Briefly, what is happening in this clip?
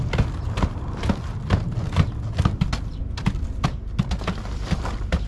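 Stiff cardboard sheets being handled and stacked by hand.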